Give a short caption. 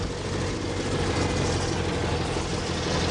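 New Standard biplane's engine running, with wind noise rushing through the open cockpit as the plane rolls across a grass field.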